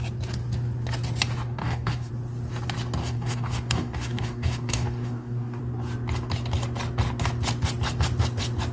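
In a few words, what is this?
drill bits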